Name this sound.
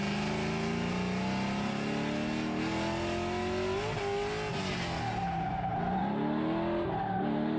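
car engine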